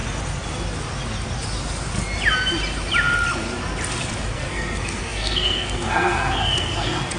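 Baby macaque screaming in distress as another monkey grabs and pins it: several short high-pitched cries, each dropping steeply in pitch and then holding a steady note, in two bouts.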